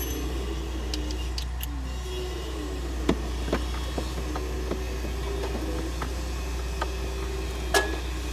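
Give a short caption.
Scattered knocks and clicks from hands working over and behind a truck's dashboard for its hidden bolts, over a steady low hum.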